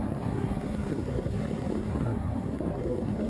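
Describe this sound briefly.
Dirt bike engine running under constant load along a trail, its pitch rising and falling as the throttle opens and closes, with wind buffeting the on-bike microphone.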